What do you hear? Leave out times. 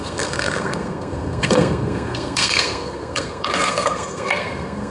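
Knocks, clicks and scrapes as a small metal fuel burner is handled and lit under a miniature steam engine's boiler.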